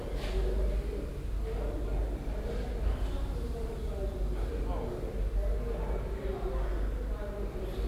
cologne, south, annostr, johanneshaus
soundmap: cologne/ nrw
obdachlose und bauarbeiten vor dem johanneshaus, köln annostrasse, morgens
project: social ambiences/ listen to the people - in & outdoor nearfield recordings